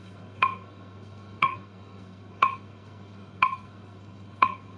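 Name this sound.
metronome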